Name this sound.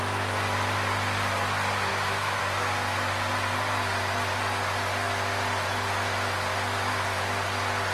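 motorcycle engine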